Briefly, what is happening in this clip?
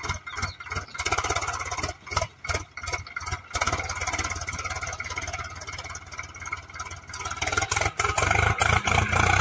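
Swaraj 744 XT tractor's three-cylinder diesel engine working under load while pulling a fully loaded sugarcane trailer.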